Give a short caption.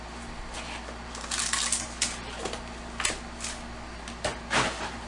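Hands handling a small cardboard trading-card box and sliding a card pack out of it: soft rustling and scraping with a few light taps and clicks.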